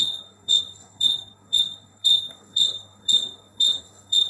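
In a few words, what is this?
buzzer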